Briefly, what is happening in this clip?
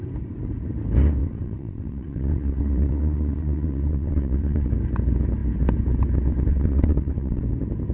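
Vintage pickup truck driving, heard inside the cab.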